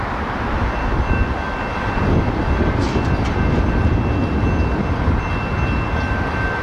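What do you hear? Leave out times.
Multi-chime horn of an approaching commuter train sounding four blasts.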